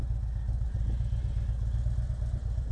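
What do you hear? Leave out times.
Motorcycle engine running steadily at low speed, a deep continuous rumble.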